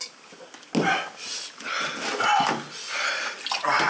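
A sharp knock about a second in, then milk glugging out of a plastic gallon jug into a glass in uneven spurts.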